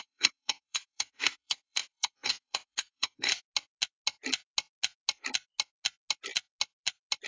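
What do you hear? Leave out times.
Steady clock-like ticking.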